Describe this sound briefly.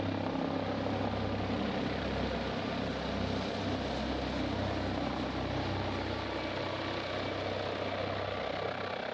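MD 902 Explorer police helicopter, a twin-turbine NOTAR type with no tail rotor, flying low overhead on its approach to land: a steady rotor and turbine noise.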